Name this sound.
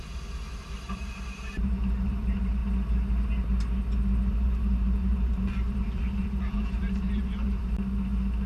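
boat engine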